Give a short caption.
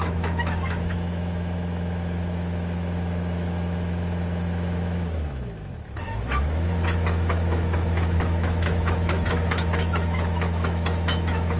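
Hitachi Zaxis 50 mini excavator's diesel engine running steadily while its steel crawler tracks travel, with a stream of metallic clanks and clicks from the track links.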